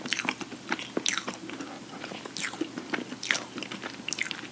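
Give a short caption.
Close-miked chewing and wet mouth clicks of people eating chocolate cake topped with melted chocolate, a steady stream of sharp irregular smacks and clicks.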